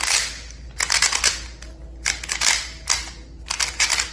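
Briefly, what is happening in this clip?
Qiyi MS magnetic 3x3 speed cube being turned fast in a speedsolve: rapid clacking of plastic layers in quick runs of turns, broken by short pauses.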